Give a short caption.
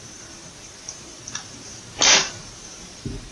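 Computer mouse clicking.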